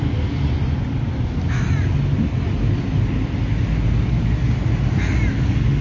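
A crow cawing twice, about two seconds in and again about five seconds in, over a steady low rumble.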